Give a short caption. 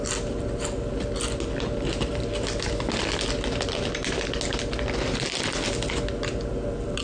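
Potato chips being eaten from a plastic chip bag: scattered, faint crinkling of the bag and crisp crunches of chewing.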